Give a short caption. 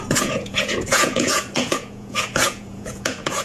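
Kitchen utensils scraping and knocking against a plastic mixing bowl and a metal muffin tin as oat batter is scooped and spooned into the cups. The clatter comes in scattered bursts of short clicks and scrapes.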